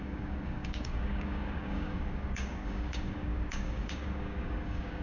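Several sharp, light clicks and taps at irregular intervals, about six in all and the loudest about two seconds in, as wooden dowels and parts are handled and fitted together. A steady low hum runs underneath.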